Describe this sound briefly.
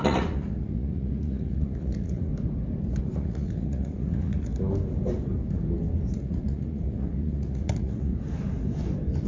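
Classroom room noise.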